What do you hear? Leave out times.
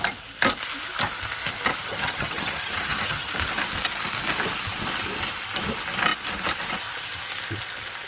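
Onion and green pepper sizzling in a pot while being stirred, with a run of sharp clicks and clatters as clams in their shells go into the pot.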